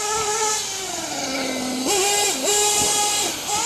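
Small high-pitched nitro engines of 1/8-scale RC racing trucks revving on and off the throttle. The pitch sags slowly over the first two seconds, jumps sharply about two seconds in, then drops briefly a few times as the throttle is blipped.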